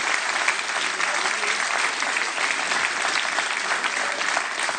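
Audience applauding steadily, with laughter.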